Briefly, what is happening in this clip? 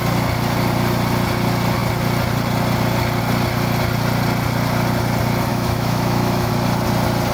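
Orange leaf-cutting machine running steadily together with a large floor fan during indigo leaf sorting: an even, unbroken machine drone with a low hum that does not change.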